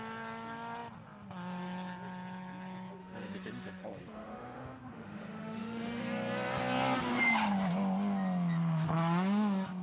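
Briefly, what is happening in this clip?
Rally car engine at full throttle along the stage, its pitch climbing through the gears.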